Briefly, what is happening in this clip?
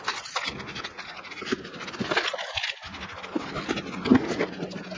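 Plastic wrapping and cardboard rustling and scraping as parts are lifted out of a packing box, in many short irregular scrapes.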